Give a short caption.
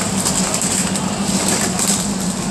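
Supermarket background noise: a steady low hum with scattered light clicks and clatter.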